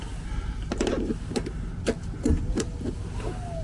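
About five sharp metallic clicks and knocks, the loudest about halfway through, from handling a brass propane quick-connect fitting and gas hose.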